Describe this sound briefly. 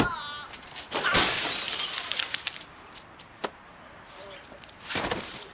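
A man's yell and a sharp hit.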